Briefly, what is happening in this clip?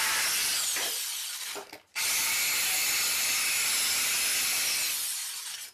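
Corded jigsaw cutting through MDF, its motor running at a steady whine.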